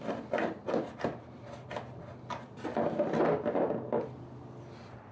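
Short scrapes and clicks of hands working a battery tender pigtail lead into place against a snowmobile battery and its bracket, with a busier cluster of knocks about two and a half seconds in as a screwdriver is picked up and brought to the terminal; then it goes quieter.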